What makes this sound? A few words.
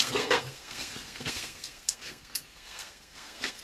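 tent fabric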